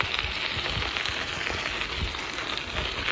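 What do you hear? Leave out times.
Riding a bicycle along a paved path: a steady crackling hiss of tyres and wind, with gusts rumbling on the microphone and a few sharp clicks.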